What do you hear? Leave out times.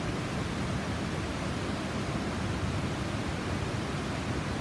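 Steady roar of the Mekong's white water pouring over the Khone Phapheng falls and rapids: a dense, even rush with no rhythm.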